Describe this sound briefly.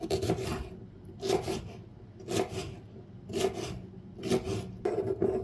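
Kitchen knife chopping on a wooden cutting board, cutting through vegetables and fresh parsley and dill.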